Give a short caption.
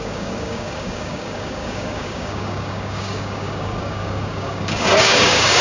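Steady low electrical hum of bakery machinery at the deck ovens.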